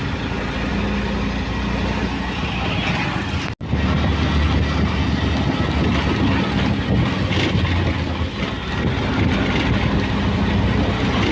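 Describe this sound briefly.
Auto-rickshaw engine running steadily as it drives, heard from inside the open cabin along with road noise.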